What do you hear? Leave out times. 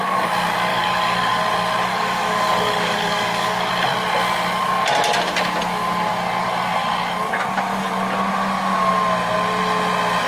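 Hitachi EX120 hydraulic excavator's diesel engine running under load, with a steady hydraulic whine that wavers a little in pitch as the boom, arm and bucket work the soil. Several sharp metallic clanks come through.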